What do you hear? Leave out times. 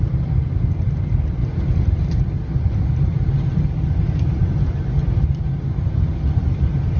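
Steady low rumble of a Boeing 747-400's Rolls-Royce RB211 engines and airflow heard inside the passenger cabin while the airliner taxis.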